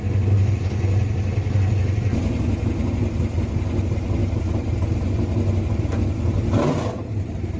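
A race car engine idling steadily, with a brief rush of noise about three-quarters of the way through.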